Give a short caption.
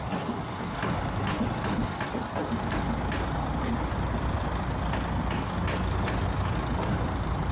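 Heavy lorry's diesel engine running steadily.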